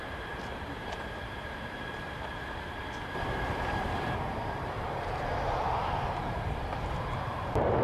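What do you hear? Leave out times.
Jet aircraft engines running on the airfield.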